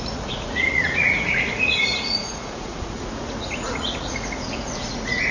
Horní Libchava, Česko - Ptáci / Birds
Birds singing on a forest road between the villages of Horní Libchava and Slunečná.
Liberecký kraj, Severovýchod, Česká republika